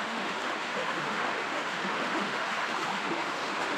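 Small creek's water running fast over shallows, a steady rushing.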